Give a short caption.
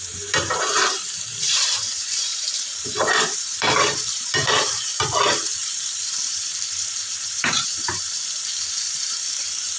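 A spatula stirring and scraping chicken feet and eggs through thick sauce in a wok, in many short, irregular strokes, over a steady sizzle from the sauce simmering on low heat.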